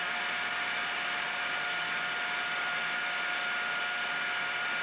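CUTTERMASTER end mill sharpener's grinding motor running steadily with the wheel spinning free, not yet touching the cutter: a steady whine over an even hiss.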